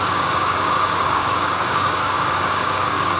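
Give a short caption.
Workshop vacuum running with its hose held at a Bridgeport milling machine's end mill, drawing in cast iron chips as the cutter machines a cast iron block.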